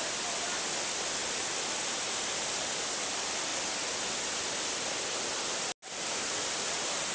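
Steady rushing roar of a tall waterfall, with the water's spray and fall filling all pitches evenly. It cuts out completely for a split second about five and a half seconds in, then resumes unchanged.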